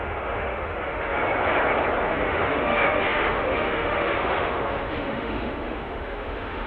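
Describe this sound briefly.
Jet noise of an Airbus A350-941 on final approach, its Rolls-Royce Trent XWB engines at approach power.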